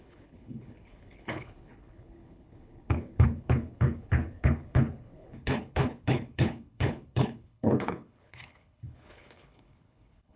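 A hammer tapping nails through wooden wheels into a toy's wooden base. There is a single blow, then two quick runs of about seven and eight blows, roughly three a second.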